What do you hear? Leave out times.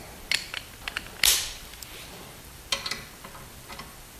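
Hand-tool handling: a few scattered clicks and light metallic taps from a socket wrench and extension.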